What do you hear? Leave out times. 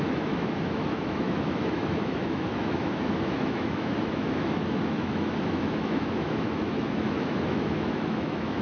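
A DB class 120 electric locomotive's cooling blowers running as a loud, steady rush as the train starts its departure.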